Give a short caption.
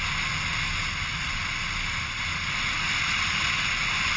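Steady road, tyre and wind noise of a car driving along a sealed country road, heard from inside the car with the engine running underneath.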